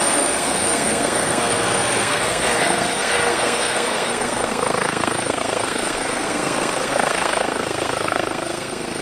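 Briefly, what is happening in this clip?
Eurocopter EC135T3 (Airbus Helicopters H135) hovering and air-taxiing low on its landing approach. Its main rotor and twin Turbomeca Arrius 2B2 turboshaft engines run steadily, with a thin, steady high-pitched whine over the rotor noise.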